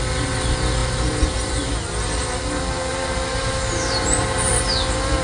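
Multirotor camera drone hovering with a steady buzzing hum of several tones. A few short falling bird chirps are heard near the end.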